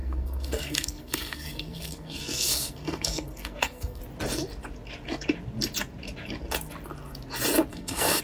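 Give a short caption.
Close-up mouth sounds of eating: biting into and chewing a braised chicken drumstick, with many irregular smacks and clicks.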